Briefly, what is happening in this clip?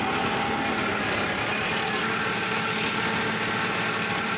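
Preet 6049 tractor's diesel engine running steadily under load, heard from the driver's seat, while it pulls a 13-tine cultivator through the soil.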